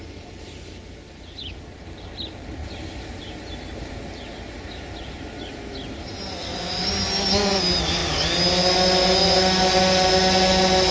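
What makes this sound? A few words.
diesel train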